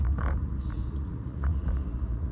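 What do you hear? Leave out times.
Steady low road and engine rumble of a moving car, heard inside the cabin.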